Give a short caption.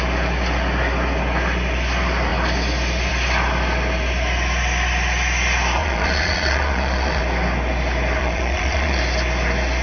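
Compact soil-vacuum excavation machine running steadily, a constant low engine and pump drone. Over it is the hiss of a compressed-air lance blasting the soil loose around a tree's roots.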